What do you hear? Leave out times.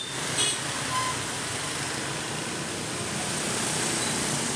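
Wind rushing over the microphone of a camera carried on a moving motorcycle, over the sound of motorbike traffic running alongside.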